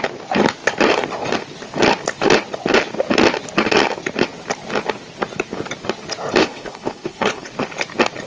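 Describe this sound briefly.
Close-miked eating sounds of a spoonful of cream mixed with blue Uzbek clay being eaten: wet chewing and mouth smacks with many sharp, irregular crackles.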